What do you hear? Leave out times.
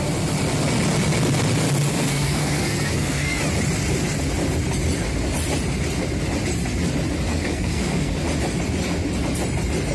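CC 206 diesel-electric locomotive passing close by.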